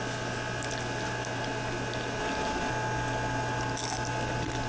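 Crispy fried chicken wings being bitten and chewed close to the microphone: scattered crackling crunches, the sharpest about four seconds in, over a steady low hum.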